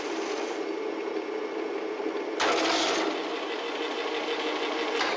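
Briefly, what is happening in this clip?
F&G spiral binding machine running with a steady hum.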